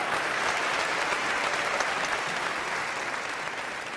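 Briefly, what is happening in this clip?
Audience applauding after a choir performance.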